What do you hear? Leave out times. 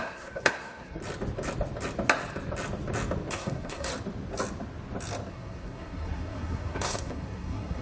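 Hand socket ratchet clicking in short strokes as hex nuts are run down and tightened on carriage bolts under a truck bed.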